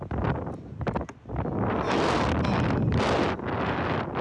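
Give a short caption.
Air rushing over the ride's onboard microphone as the slingshot capsule swings and tumbles through the air, in two long loud surges.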